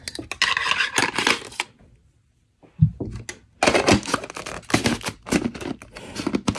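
Hard plastic lightstick parts being handled and fitted together: a plastic diamond insert pressed and twisted into a clear plastic globe, giving quick clicks, taps and scrapes. The clicking stops for about a second a couple of seconds in, then starts again.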